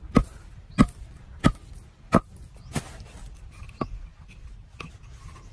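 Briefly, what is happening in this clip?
Wood being chopped with a blade.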